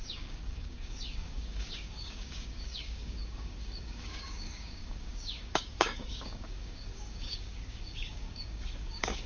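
A bird calling over and over: short falling whistles, about one a second. Two sharp snaps just before six seconds in.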